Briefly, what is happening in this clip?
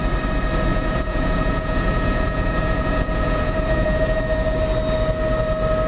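Helicopter in flight heard from inside the cabin.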